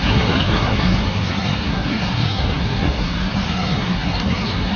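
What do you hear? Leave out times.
EMD GP9 diesel locomotive's two-stroke engine rumbling steadily as it moves slowly.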